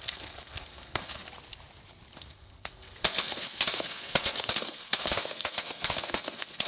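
Gunfire from several shooters firing carbines at once. A few scattered shots come first, then from about halfway through a dense run of rapid, overlapping shots.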